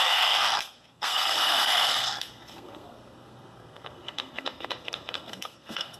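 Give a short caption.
Bauer 4V cordless screwdriver being handled.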